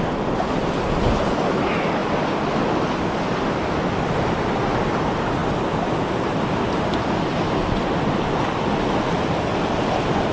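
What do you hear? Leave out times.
River rapids rushing steadily over boulders, a constant whitewater wash, with an uneven low rumble of wind on the microphone.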